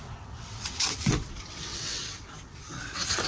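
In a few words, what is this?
cleaning machine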